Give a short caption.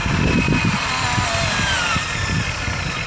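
Electric gear motors of a Huina radio-controlled excavator whining as the boom, arm and bucket move, starting and stopping abruptly.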